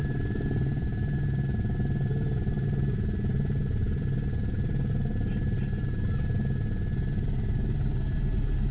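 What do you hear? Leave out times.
Helicopter in flight heard from on board: a steady engine drone with a fast, even rotor beat and a thin, steady high whine.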